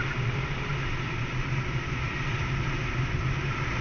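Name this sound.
wind noise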